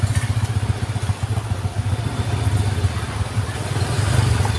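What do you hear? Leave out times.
Small motorcycle engines climbing a hill bend, their steady hum growing louder as the bikes approach.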